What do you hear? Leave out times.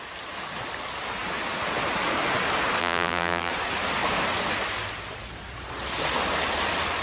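Ocean surf washing up on a sandy beach: the hiss of the waves swells and ebbs several times.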